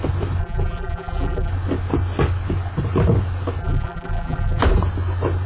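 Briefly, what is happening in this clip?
Cardboard shipping box being cut open with a small knife: short scraping and cutting strokes through the tape and cardboard.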